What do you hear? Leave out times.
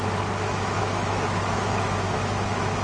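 Cessna A150M Aerobat's four-cylinder Continental O-200 engine and propeller running steadily in cruise-descent, heard inside the cabin with airflow noise. Its low drone shifts pitch slightly a couple of times as power is adjusted on the approach.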